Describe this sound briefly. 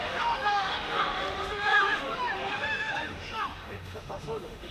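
Men's voices shouting and calling out across a rugby pitch during open play and a tackle, in loud bursts through the whole stretch.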